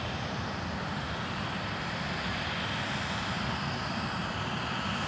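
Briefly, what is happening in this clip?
The twin GE90 jet engines of a Boeing 777-300ER airliner on landing approach make a steady jet noise with a shifting, sweeping hiss up high.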